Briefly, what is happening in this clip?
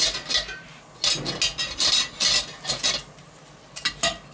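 A cast-iron Dutch oven being opened.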